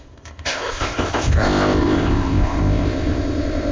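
Mini Cooper S (R56) race car's 1.6-litre turbocharged four-cylinder engine being started: a click, about half a second of cranking, then it catches with a loud rev flare about one and a half seconds in. The revs ease down and it settles into a steady idle.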